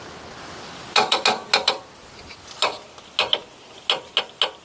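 Ratchet wrench clicking in short runs of several sharp clicks with pauses between, as a fitting by the fuel filter of a Caterpillar D4D dozer's diesel engine is turned.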